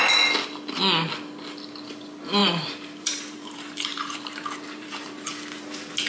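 A metal fork clinks sharply against a glass pickle jar at the start, with a brief ring. After that come three short hummed "mm" sounds while eating, over a steady low hum.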